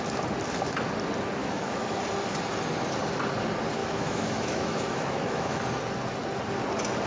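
Packaging machinery running steadily: a dense, even mechanical noise with a constant hum and faint, irregular ticks.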